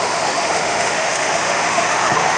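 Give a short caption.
Large-scale garden-railway model freight train running on the track.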